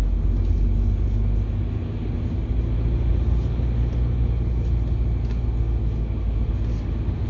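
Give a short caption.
Car driving at town speed, heard from inside the cabin: a steady low rumble of engine and tyres on the road.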